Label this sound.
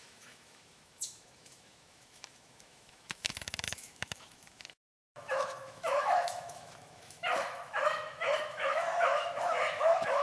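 dog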